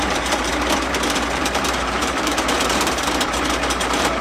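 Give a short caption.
A tank's 38.8-litre V12 diesel engine idling with a dense, steady clatter; the owners think a few cylinders are not firing.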